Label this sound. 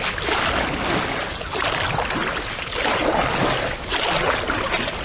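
kayak paddle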